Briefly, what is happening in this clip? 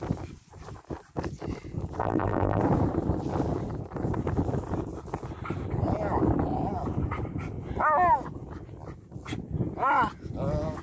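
German Shepherd dogs play-fighting, with rough growling that comes and goes.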